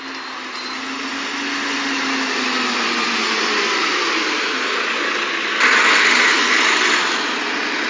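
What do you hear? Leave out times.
City bus pulling in to a stop, its engine note rising and falling.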